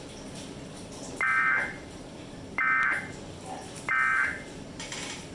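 Emergency Alert System end-of-message data tones: three short, buzzy, high-pitched bursts about a second and a half apart, marking the end of the alert.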